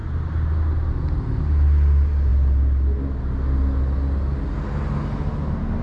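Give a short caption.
Road traffic.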